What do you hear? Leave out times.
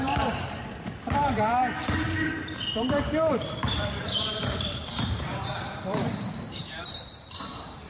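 Basketball game on a hardwood gym floor: the ball bouncing repeatedly, sneakers squeaking, and players shouting, echoing in the large gym.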